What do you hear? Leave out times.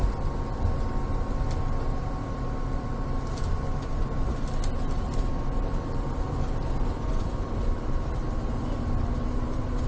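Cabin noise inside a Scania double-decker coach under way: a steady low rumble with a few steady whining tones over it.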